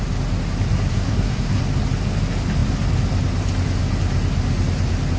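Heavy rain and wind: a steady hiss of rain beating down, over a deep low rumble of wind.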